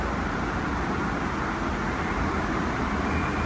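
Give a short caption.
Car wash tunnel machinery running: a steady rush of noise over a low rumble.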